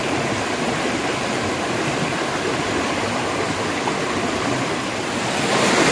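Small mountain stream running over rocks: a steady rush of water that grows louder about five and a half seconds in.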